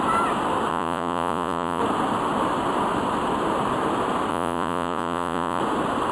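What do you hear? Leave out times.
Mountain stream water cascading over low rock ledges into a pool.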